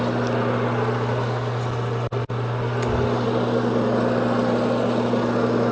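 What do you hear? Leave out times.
Electric motor of a Sunnen cylinder-honing machine running steadily with a constant low hum. A few light clicks from tools being handled sound over it.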